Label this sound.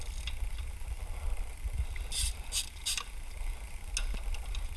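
hand tools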